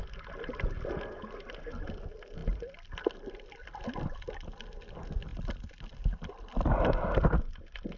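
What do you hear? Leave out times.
Water sloshing and gurgling, heard muffled through the submerged waterproof housing of a GoPro Hero 8 while snorkelling. It comes in uneven rushes.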